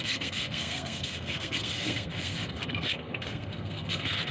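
Abrasive paper rubbed by hand over the armature of an Eicher truck starter motor: a steady run of rasping sanding strokes that clean the carbon off and polish the metal, with one sharper scrape about three seconds in.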